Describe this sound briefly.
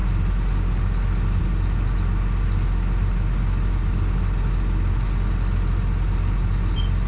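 A John Deere 8770 tractor's diesel engine idling with a steady low hum while a disc is hitched to it.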